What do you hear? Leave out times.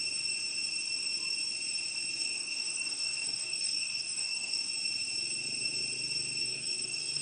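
Steady high-pitched drone of forest insects.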